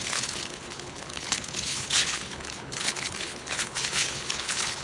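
Clear cellophane gift wrap crinkling and rustling in irregular bursts as it is handled and crumpled.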